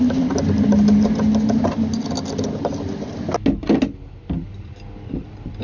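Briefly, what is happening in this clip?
Aluminium two-stroke engine crankcase halves and a finned cylinder being handled and set down on a workbench.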